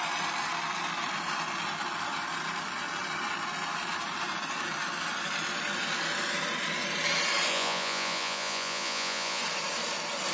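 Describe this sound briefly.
Gas welding torch flame hissing steadily as it plays on a steel pipe to weld a pinhole leak.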